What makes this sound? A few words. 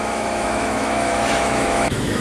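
nail gun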